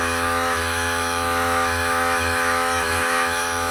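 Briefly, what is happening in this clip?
Wahl Bravura Lithium cordless pet clipper running steadily as it shaves matted, pelted fur from a long-haired cat's belly.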